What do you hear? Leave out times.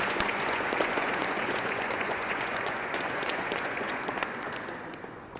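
Audience applauding.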